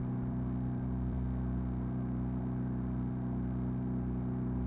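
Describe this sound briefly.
A sailboat's engine running steadily at constant speed under way, heard on board as an even low hum that does not change.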